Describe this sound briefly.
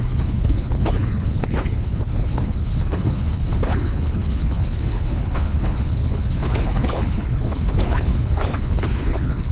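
Harley-Davidson V-twin motorcycle engine running at road speed under a heavy, steady rumble of riding noise.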